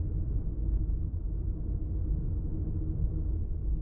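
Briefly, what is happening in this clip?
BMW 318is (E36) 1.8-litre four-cylinder engine running under load at track speed, heard from inside the cabin mixed with road and wind noise; the sound stays steady.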